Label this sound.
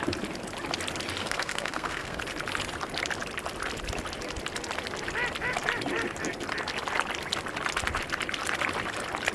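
swan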